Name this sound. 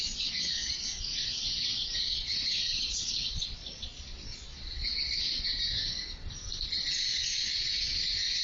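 swiftlet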